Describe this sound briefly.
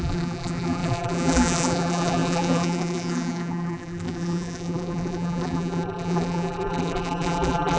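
Small single-cylinder motorcycle engine running steadily under way, heard over steady wind and road noise.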